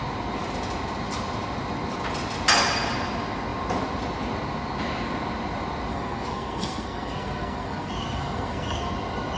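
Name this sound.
steam locomotive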